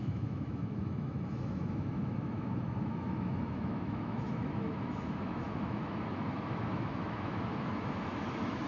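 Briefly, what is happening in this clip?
Algiers Metro train approaching through the tunnel and pulling into an underground station: a steady loud rumble.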